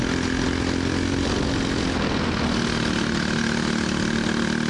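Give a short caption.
Briggs & Stratton LO206 four-stroke single-cylinder kart engine running hard, heard from on board.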